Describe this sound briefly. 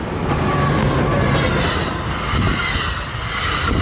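Commuter train of double-deck coaches approaching, growing steadily louder.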